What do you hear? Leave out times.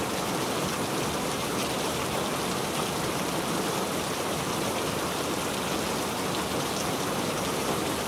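Steady rain: an even hiss with faint, scattered ticks of single drops, unchanging throughout.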